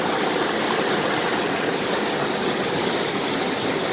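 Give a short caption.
Whitewater of a rocky stream cascading over boulders: a steady, even rush of falling water.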